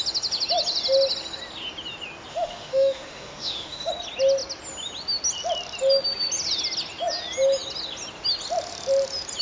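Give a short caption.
Birdsong chorus: many small birds chirping and trilling. Under them a low two-note call.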